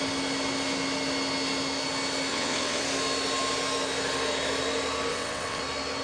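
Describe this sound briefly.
Citizen Cincom L20 Type VII CNC Swiss lathe's main spindle running steadily at 5,000 rpm.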